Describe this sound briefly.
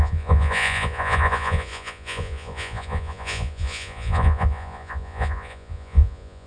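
Footsteps crunching and shuffling over broken wood slats and rubble, with scattered sharp clicks and knocks, over a steady low rumble of wind and handling on the camera's microphone.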